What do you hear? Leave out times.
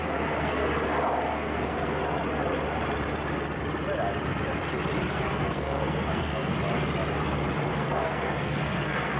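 Boeing Stearman biplanes' radial engines and propellers running as the aircraft taxi.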